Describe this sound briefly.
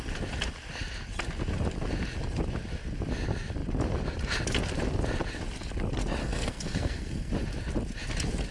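Wind buffeting the GoPro's microphone as a mountain bike rolls down a rocky dirt trail, with frequent short knocks and rattles from the tyres and bike going over rocks.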